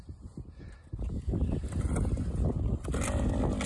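Small gasoline engine of a power ice auger, pull-started: it catches about a second in and keeps running with a rapid low sputter.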